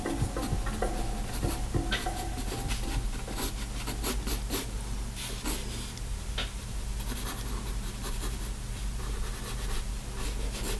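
Graphite pencil scratching on paper in short, irregular sketching strokes, over a low steady hum.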